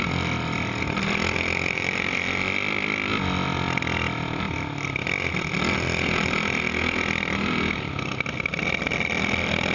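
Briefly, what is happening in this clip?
Racing dirt kart engine at full throttle on track.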